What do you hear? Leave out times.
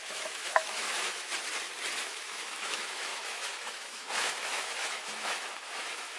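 Plastic tarpaulin rustling and crinkling as it is handled.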